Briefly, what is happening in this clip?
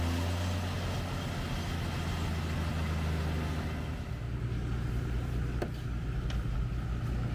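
Old ZIL-164 dump truck's petrol six-cylinder engine running steadily.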